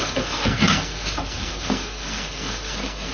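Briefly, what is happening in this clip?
Cleaning inside a wooden wardrobe: a cloth wiping the wood, with irregular knocks and clicks from the shelves and panels.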